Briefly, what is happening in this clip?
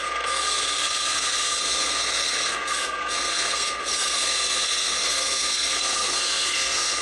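Sandpaper rubbing against a turned wooden box spinning on a wood lathe: a steady sanding hiss over the lathe's steady running tone. The hiss breaks off briefly a few times.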